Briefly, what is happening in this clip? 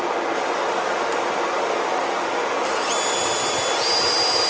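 Cordless drill with a bit, run in five short bursts to drill a broken plastic piece out of a windshield washer nozzle. Each burst spins up into a high whine.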